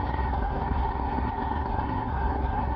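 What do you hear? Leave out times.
Motorcycle ridden at a steady road speed: the engine running under a loud, steady rush of wind on a bike-mounted camera, with a fluttering low rumble.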